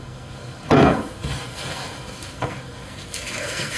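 A plastic bucket of soap batter set down on a stainless steel worktable: one sharp knock about a second in, then a much smaller knock a couple of seconds later.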